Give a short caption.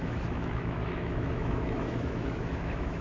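Steady drone of a Tiger Moth biplane's four-cylinder de Havilland Gipsy Major engine flying overhead, with wind noise on the microphone.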